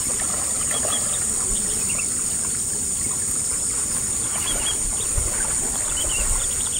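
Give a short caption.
Insects droning steadily at a high pitch.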